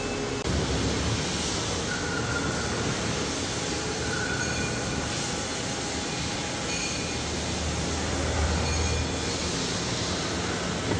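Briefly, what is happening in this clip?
Loud, steady machine-shop noise from CNC machining centres milling forged steel truck front-axle I-beams: a continuous whir and hiss, with low rumbles swelling a few times and a couple of short high-pitched tones.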